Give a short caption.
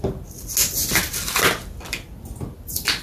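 Cut cardstock pieces being separated and picked off a cutting mat by hand: irregular short paper rustles and light clicks.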